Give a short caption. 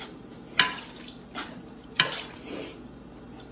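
Stainless steel dog bowls clanking as a dog eats and drinks from them.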